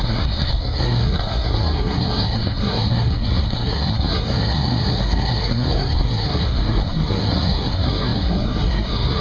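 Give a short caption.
Single-engine propeller airplane's engine and spinning propeller, heard from inside the cockpit: a loud, steady drone with a faint whine over it while the plane taxis and lines up on the runway.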